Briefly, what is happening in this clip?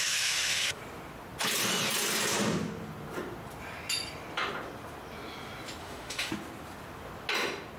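A handheld power tool runs in two bursts.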